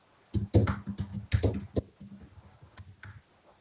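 Computer keyboard being typed on: a quick, faint run of key clicks that stops about halfway through.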